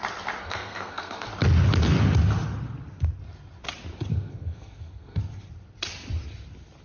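Kendo bout on a wooden sports-hall floor: quick knocks and taps of bamboo shinai at first, then a loud cluster of heavy foot stamps and strikes about one and a half seconds in. Scattered single knocks follow and fade away.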